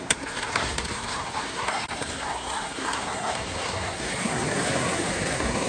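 Wind buffeting the microphone over the wash of choppy sea against a harbour pier, with a few short scuffs and taps in the first half and the hiss growing a little louder in the second half.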